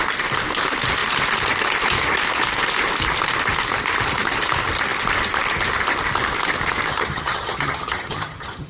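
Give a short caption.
Audience applauding.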